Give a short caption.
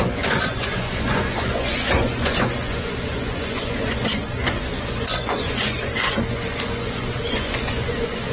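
Irregular clicks and knocks of a drain inspection camera's push cable being fed by hand into a floor drain and tapping against the drain and its case, over a steady low hum.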